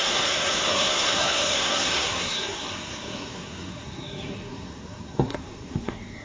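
Vacuum cleaner switched off, its motor noise fading as its whine glides down in pitch over a few seconds. Then a few separate knocks or steps.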